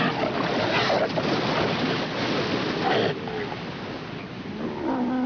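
New Zealand sea lions calling at the surf line, a bull and a cow growling and roaring over the wash of breaking waves, with a longer, steadier call near the end.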